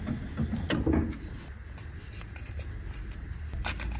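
Hand-handling sounds as a worn sandpaper cone on a breaster cone is changed for a fresh one: a quick run of clicks and taps, then quieter rubbing and a few more clicks near the end. A faint low hum runs underneath.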